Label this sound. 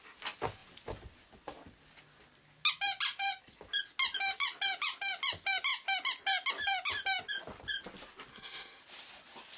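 dog toy squeaker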